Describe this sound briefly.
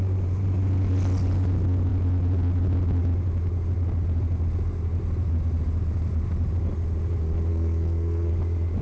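Motorcycle riding at road speed, heard from an on-bike camera: a steady, loud low rumble of wind on the microphone, with engine notes rising and falling through the bends.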